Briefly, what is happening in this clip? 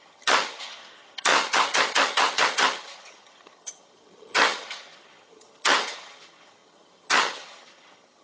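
Zastava M85 PAP AK-style pistol in 5.56 firing semi-automatic.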